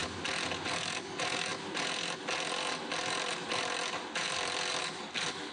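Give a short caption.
Makita cordless drill boring a spade bit into a pine 2x4 platform frame, cutting a countersink wide enough to sink a bolt head and washer below the surface. Two short bursts on the trigger come first.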